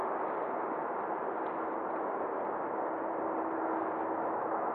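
Jet engines of an Airbus A330-343 (Rolls-Royce Trent 700s) running at low taxi power, heard at a distance as a steady rushing noise, with a faint steady whine that comes in about two seconds in and fades before the end.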